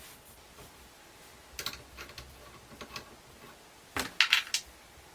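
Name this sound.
pipe fittings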